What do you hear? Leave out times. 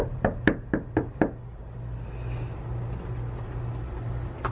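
Knuckles knocking on a panelled front door.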